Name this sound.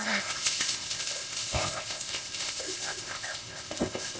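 frying food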